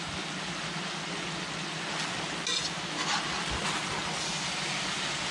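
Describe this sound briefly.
Green beans, carrots and meat sizzling in a frying pan while being stirred with a metal spatula: a steady frying hiss.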